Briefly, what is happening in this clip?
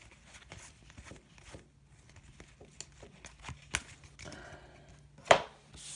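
Trading cards being handled, slid and set down on a wooden tabletop: scattered soft taps and rubbing rustles.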